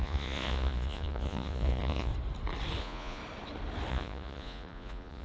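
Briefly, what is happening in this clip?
Figure skate blades scraping and carving across the ice in a quick footwork sequence.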